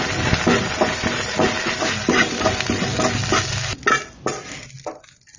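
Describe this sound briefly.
Herb leaves sizzling as they wilt in an aluminium kadai, stirred with a spoon that scrapes the pan.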